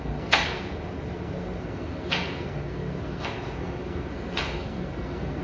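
Knife striking a wooden cutting board four times at uneven intervals of a second or so, the first the loudest, over a steady low hum.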